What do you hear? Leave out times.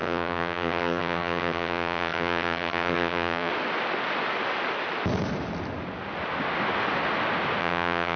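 Aerial fireworks display: a dense, continuous crackle of bursting shells with scattered bangs.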